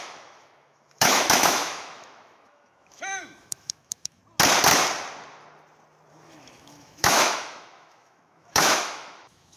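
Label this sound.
gunshot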